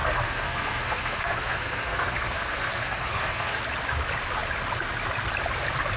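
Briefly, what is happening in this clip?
Small backyard waterfall splashing steadily down a dry-stacked stone wall.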